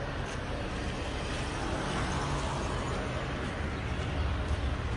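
Road traffic: cars passing along a road, a steady rumble that swells briefly about two seconds in.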